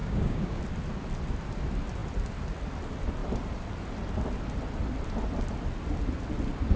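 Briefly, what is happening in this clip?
Steady rain hissing.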